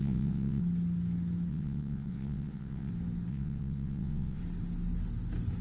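A steady low machine hum over a low rumble, the hum easing off about halfway through.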